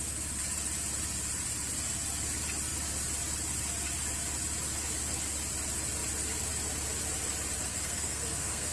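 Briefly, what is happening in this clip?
Car engine idling steadily under the open hood, shortly after a cold start.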